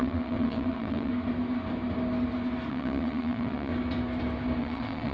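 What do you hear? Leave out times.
Steady drone inside the cab of a GEU-40 diesel-electric locomotive running along the line: a constant hum over rumbling wheel and rail noise, with a few faint clicks.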